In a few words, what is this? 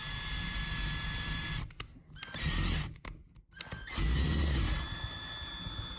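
screwdriver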